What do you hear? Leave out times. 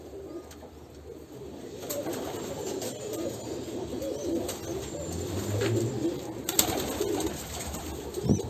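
Hünkari pigeons cooing continuously in a loft, with a few sharp knocks.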